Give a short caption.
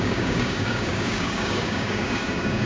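Double-stack intermodal freight train's well cars rolling past: a steady, loud rumble of wheels on rail with clickety-clack over the joints.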